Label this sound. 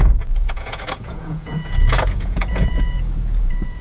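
car chime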